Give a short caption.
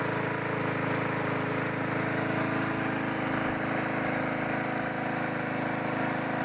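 Briggs & Stratton single-cylinder four-stroke engine on a Yard Machines (MTD) 22-inch push mower running at a steady speed.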